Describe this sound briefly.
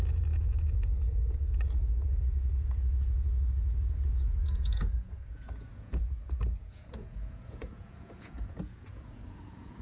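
Wind buffeting the microphone during a ride, with a steady hiss of tyres on a wet road.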